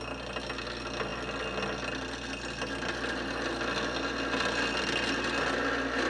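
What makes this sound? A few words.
bench grinder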